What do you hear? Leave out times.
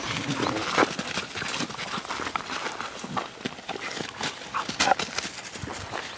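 Two canines play-fighting on dirt: irregular scuffling and pattering of paws, with short growls and yips now and then.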